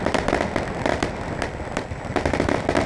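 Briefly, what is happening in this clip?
Aerial fireworks going off.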